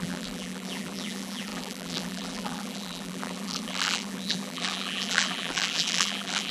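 Outdoor village ambience: small birds chirping in short calls over a steady low hum, with a run of crackly clicks and scuffs about three and a half seconds in.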